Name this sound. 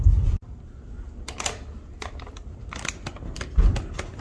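car, clicks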